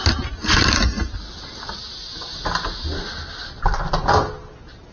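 A few sharp knocks and light clattering of a small FPV quadcopter tumbling and coming to rest on a floor, with a faint high whine between them. The knocks cluster about half a second in and again around three and a half seconds in, and it goes almost silent near the end.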